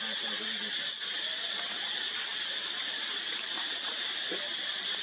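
Steady high-pitched insect drone, with a short rising chirp about a second in and another near the end.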